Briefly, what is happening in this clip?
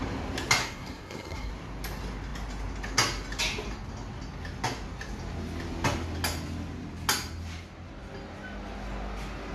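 Steel scissor-type motorcycle lift being raised by working its jack lever: irregular metal clicks and clanks over a low steady hum.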